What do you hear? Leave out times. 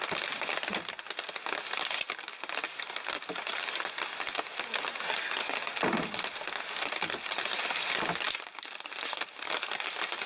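Thin dry twigs and small branches being snapped and handled by hand, a dense run of irregular cracks and crackling, over a steady patter of rain on the forest floor.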